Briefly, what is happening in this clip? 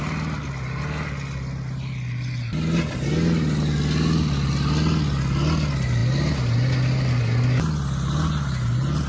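Pickup truck engine revving and running hard under load.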